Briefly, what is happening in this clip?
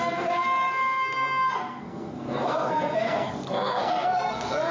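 Shouts and calls from the wrestlers and the crowd in an arena, including one long held shout.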